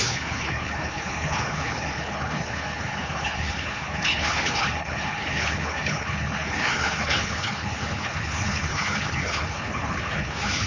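Pakistan Railways passenger train rolling out of the station, heard from on board: a steady low rumble with scattered clacks of wheels over rail joints and points. There is a short hiss just after the start and a thin steady whine from about half a second in.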